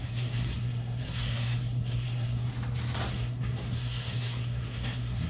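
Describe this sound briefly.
Plastic vertical-blind vanes being handled, giving scattered light clicks and rustles.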